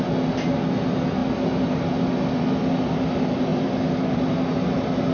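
Steady room tone: a constant low electrical hum with even hiss, with one faint click about half a second in.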